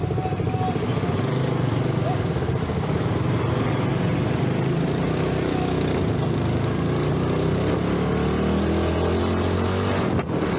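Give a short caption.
Single-cylinder engine of a Yamaha underbone motorcycle running while riding, heard from the rider's seat with wind and road noise.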